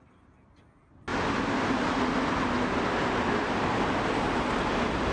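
Road traffic: cars driving past close by, cutting in loudly about one and a half seconds in after a quieter stretch. Near the end a high tone joins in.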